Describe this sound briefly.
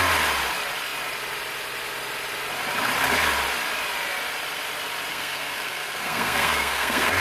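1995 Mercedes-Benz E200's 2.0-litre four-cylinder petrol engine idling and being revved from idle again and again. Each rev rises and falls back to a steady idle.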